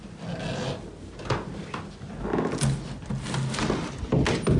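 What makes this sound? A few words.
footsteps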